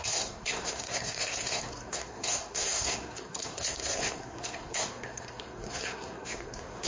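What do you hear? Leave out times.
Metal spoon scraping and pressing a wet, curdled mixture of condensed milk and yogurt in a fine metal mesh strainer, in short irregular strokes, as the liquid drains and drips into the bowl below.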